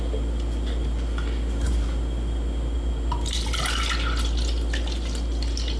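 Coffee poured from a bottle into a clear blender cup, a liquid splash and gurgle starting about three and a half seconds in and lasting a second or two. A few light knocks near the start as the cup is set on the counter.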